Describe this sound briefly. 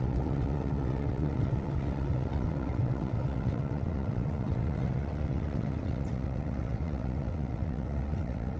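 CFR class 060-DA diesel-electric locomotive.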